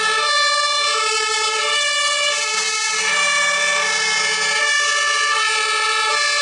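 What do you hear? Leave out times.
Two-tone sirens of several fire engines sounding together, their alternating high and low notes overlapping out of step, with truck engine noise underneath as the vehicles pass.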